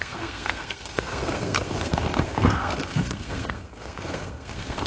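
Plastic vapor barrier sheeting crinkling and rustling under a person crawling across it, with rapid crackles and scuffs throughout.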